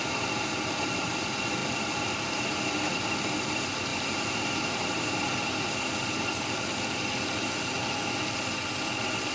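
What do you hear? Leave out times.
Chinese mini lathe running while its motor-driven compound slide feeds the cutting tool along a long taper in mild steel.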